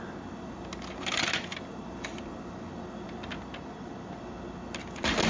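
Hard plastic clicks and knocks from a VHS cassette and its plastic clamshell case being handled: a few faint clicks in the first half, then a quick run of louder clicks and knocks near the end.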